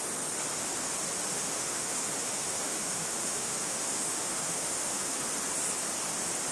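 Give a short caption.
Steady rushing of a small river's fast riffle, its white water tumbling over stones.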